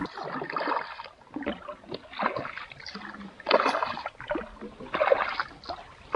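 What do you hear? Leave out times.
Kayak paddle strokes in calm river water.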